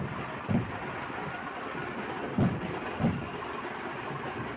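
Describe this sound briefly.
Large dhol drums in a procession beat out a slow rhythm.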